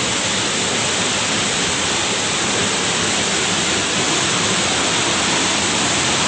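Small waterfall pouring into a plunge pool: a steady rush of falling water.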